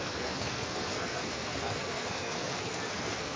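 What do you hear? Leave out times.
Waterfall stream rushing over granite boulders in small cascades: a steady rush of water.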